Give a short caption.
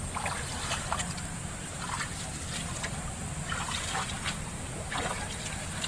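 Legs wading through a shallow ditch thick with leafy water plants: irregular rustling of leaves and stems with small splashes and sloshes of water.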